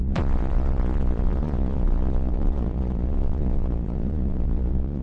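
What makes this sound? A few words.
soundtrack drone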